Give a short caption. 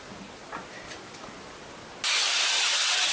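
Light clicks and taps of metal tools against a square steel tube on a wooden bench.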